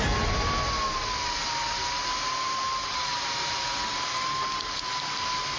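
Winch motor whining steadily under load, its pitch wavering gently up and down, with a few light clicks about five seconds in.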